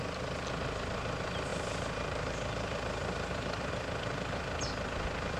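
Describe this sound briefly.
Vehicle engine idling steadily, with a few faint short clicks over it.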